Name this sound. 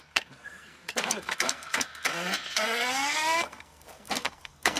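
starter motor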